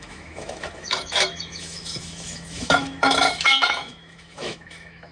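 Metal clanking and ringing as a box-end wrench, extended with a pipe, is forced on a rusty exhaust-manifold nut and gives way: its ring spreads open under the load and the wrench clatters against the manifold. A few lighter clanks about a second in, the loudest cluster of clanks about three seconds in, and one small knock near the end.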